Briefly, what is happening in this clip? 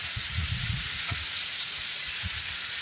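Sliced bitter gourd and onion sizzling in hot oil in a kadai: a faint, even hiss.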